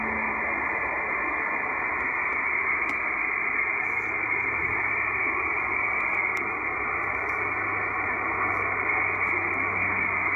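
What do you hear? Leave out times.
Shortwave receiver hiss and band static from a Malachite DSP SDR tuned to 14099 kHz upper sideband on the 20-metre band.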